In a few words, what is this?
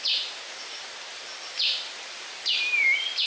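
birds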